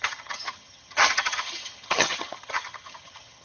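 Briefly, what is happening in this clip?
Footsteps on dry fallen palm fronds and leaf litter: a handful of uneven steps.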